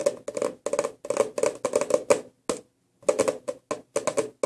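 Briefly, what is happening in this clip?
Fingers tapping rapidly on a small cardboard perfume box.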